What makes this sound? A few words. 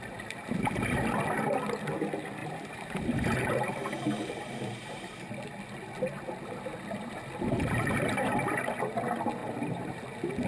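water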